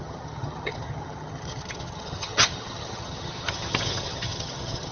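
Molten copper pouring from a crucible into an ingot mold, crackling and hissing as it splashes over and spatters onto concrete, the crackle growing about three and a half seconds in. A sharp clink comes about two seconds in.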